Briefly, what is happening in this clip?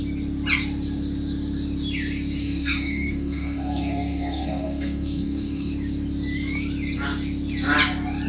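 A small flock of chickens feeding: short chirps and soft clucking calls come and go, with sharp clicks scattered among them from beaks pecking grain off the ground.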